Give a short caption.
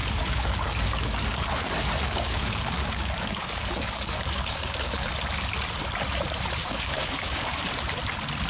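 Water from a garden fountain spilling over the edge of its upper bowl into the stone basin below, a steady trickling splash.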